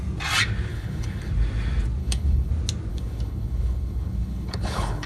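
Small 3D-printed plastic parts handled and fitted together by hand: scattered light clicks, with a short rustling scrape about half a second in and another near the end.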